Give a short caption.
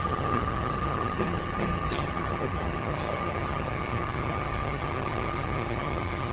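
Tokyu 5050-series electric commuter train heard from inside the car as it runs: wheels on rail with a few sharp joint clicks and a steady whine from the traction equipment, over the air conditioning. It gets gradually quieter as the train slows for a station.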